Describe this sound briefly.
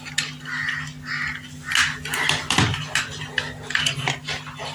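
Irregular sharp plastic clicks and knocks as a plastic plate is pried and worked out of a rechargeable torch's plastic housing by hand.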